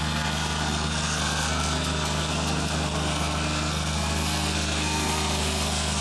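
Engine of a ride-on deep drill aerator running at a steady, unchanging pitch as the machine works the turf.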